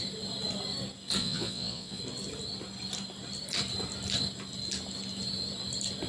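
Eating sounds from a hand-fed meal of rice and chicken curry: a handful of sharp, wet mouth clicks and smacks while chewing, with fingers working rice on a plate, the loudest click about three and a half seconds in. A faint steady high-pitched whine runs underneath.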